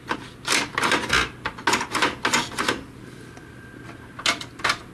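Hard plastic clicks and clacks from an HP DeskJet 2130 inkjet printer's parts being worked by hand. A quick run of them comes in the first three seconds, and a few spaced clicks follow near the end.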